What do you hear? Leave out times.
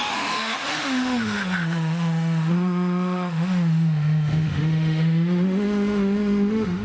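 Race-prepared slalom car engines held at high revs, the pitch rising and dipping as the drivers work the throttle through the cone sections.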